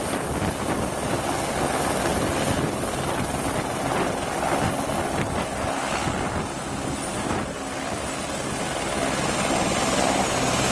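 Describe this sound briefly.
Airbus H125 / AS350 B3 Esquilo helicopter landing: the steady beat of its main rotor under a high turbine whine as it hovers in and settles onto the helipad, rotor still turning.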